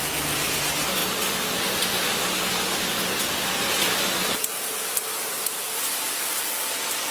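Match-making machinery running: a steady rushing mechanical noise with a low hum under it, which changes abruptly about four and a half seconds in to a thinner, higher noise without the hum.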